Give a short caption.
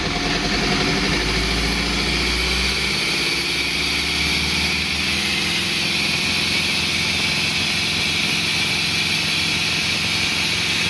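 Cummins ISB 3.9 four-cylinder turbo-diesel inboard running on its first run, pulling the boat up to speed.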